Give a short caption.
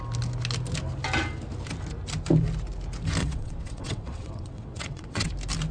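Irregular clicks, taps and clinks of hand tools and small metal parts being handled while working on an air conditioner's refrigerant line set.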